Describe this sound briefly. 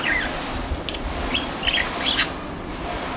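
Budgerigar chirping and chattering in short high calls, several spread through.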